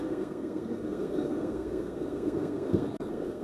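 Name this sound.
background rumble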